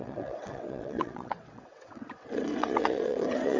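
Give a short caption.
2018 KTM 500 EXC's single-cylinder four-stroke engine pulling hard on a trail ride.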